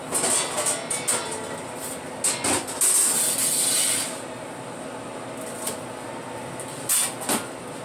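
Long-handled metal pizza peel scraping and knocking against the floor of a wood-fired brick oven, a run of short scrapes and clanks with one longer rasping scrape about three seconds in. A steady hum runs underneath.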